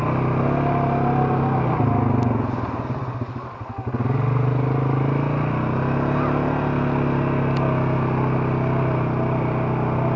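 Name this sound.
ATV engine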